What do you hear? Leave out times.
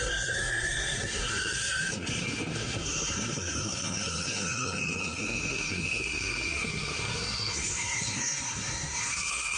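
High-pitched whine of the Ford Mustang Mach-E 1400's seven electric motors, climbing steadily in pitch as the car accelerates and dropping sharply several times when it lets off, over a low rumble of tyre noise.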